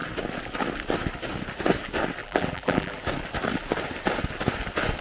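Footsteps crunching on packed snow at a jogging pace: a quick, even rhythm of two to three steps a second.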